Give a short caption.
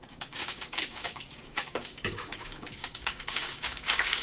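Cellophane wrapper of a trading-card cello pack crinkling and rustling in bursts as it is handled and opened, with scattered small clicks and taps from cards being handled.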